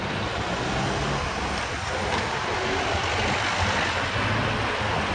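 Engine of a police tow truck running as it pulls a car slowly past at close range: a steady low drone over city traffic noise, growing a little louder toward the end.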